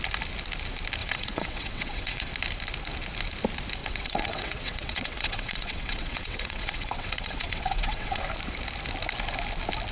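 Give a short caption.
Underwater reef ambience heard through a submerged action camera: a steady hiss dotted with scattered sharp clicks and crackles.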